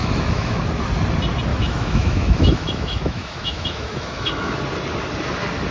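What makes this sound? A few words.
car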